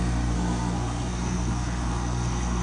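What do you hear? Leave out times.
2004 Goodman PHKJ042 3.5-ton packaged heat pump starting up in cool mode.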